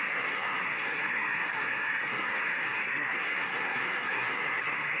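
Steady rushing noise inside a car's cabin with the vehicle running, even in level with no distinct events.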